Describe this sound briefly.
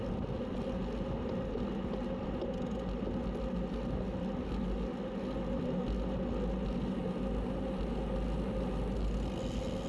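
Road bicycle ridden at race speed: a steady whir of tyres and drivetrain over a constant heavy low rumble, with no let-up.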